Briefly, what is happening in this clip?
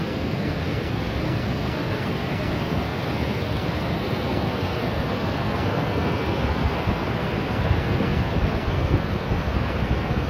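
Waterfall.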